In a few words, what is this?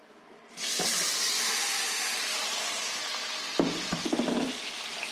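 frying vegetables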